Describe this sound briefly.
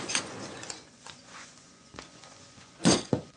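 Sharp mechanical clicks and handling sounds.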